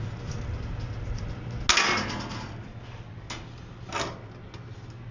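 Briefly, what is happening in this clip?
Metal stove shell and aluminum bracket parts being handled and fitted by hand: scattered knocks, clanks and scraping rubs over a steady low hum.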